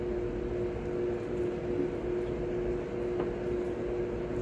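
Steady background hum with an even hiss, like an appliance or fan running in a small room.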